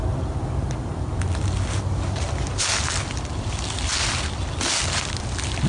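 Footsteps crunching on dry leaf litter in the woods, three steps about a second apart from about halfway through, over a low steady rumble of wind and handling on the phone's microphone.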